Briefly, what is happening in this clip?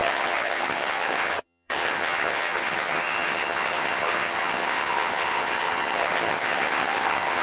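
A large hall audience of children and adults applauding steadily, with scattered voices over the clapping.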